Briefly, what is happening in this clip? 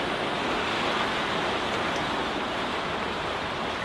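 Steady rushing noise of wind and water as a Larson 240 Cabrio sports cruiser runs past at speed.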